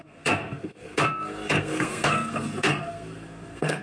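A ball bearing being tapped down into the bearing seat of a ceiling fan's metal end cover: a run of sharp metallic taps about every half second, each with a brief ring, and a longer pause before the last one near the end.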